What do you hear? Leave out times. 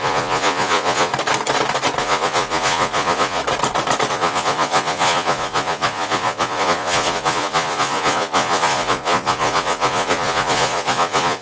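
Plastic push buttons of a Paw Patrol pup-racing toy game hammered by hand without pause: a fast, continuous plastic clatter as the two pup figures are driven along their tracks.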